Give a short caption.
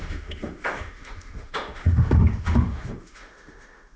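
Plastic water-filter cartridge and housing being handled as a new sediment filter is set into its housing: scraping, clicks and knocks.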